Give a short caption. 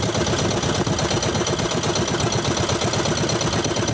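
Outrigger fishing boat's engine running steadily under way, a loud even drone with a rapid beat that does not change.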